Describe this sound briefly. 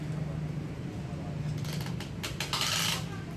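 Steady low hum of background traffic.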